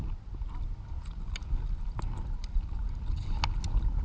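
Low, steady rumble of water and wind around a kayak, with about seven light, irregular clicks and taps from the fishing rod, reel and gear being handled.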